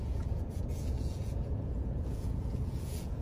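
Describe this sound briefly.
Ford Ranger Raptor driving off-road over soft sand, heard from inside the cabin.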